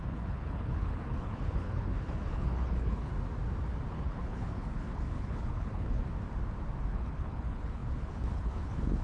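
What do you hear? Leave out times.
Low, steady rumble of wind buffeting the camera microphone outdoors.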